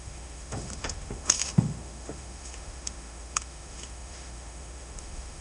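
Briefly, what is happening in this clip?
Scattered light clicks and knocks of fishing gear being handled in a small aluminum boat, over a low steady hum.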